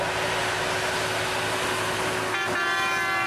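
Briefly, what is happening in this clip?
Heavy farm machinery running steadily, a constant engine tone over a broad mechanical noise.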